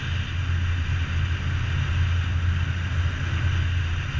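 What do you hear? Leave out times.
The trike's Rotax 912 ULS four-cylinder four-stroke engine and three-bladed propeller running steadily in flight. A constant low drone sits under an even, loud rushing hiss.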